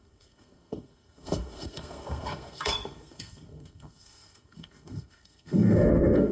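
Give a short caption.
Handling noises from a plastic trolling motor plug being reassembled by hand: light clicks and rubbing.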